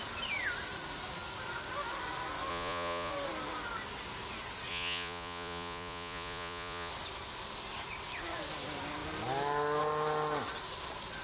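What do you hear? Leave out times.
Dense, steady high-pitched chorus of crickets stridulating in a grass meadow, with a few scattered short chirps.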